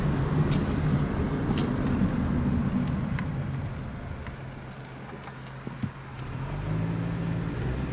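Car engine and road noise heard from inside the moving car's cabin. The hum eases off and quietens through the middle, then grows louder again about six and a half seconds in, with a single brief click just before.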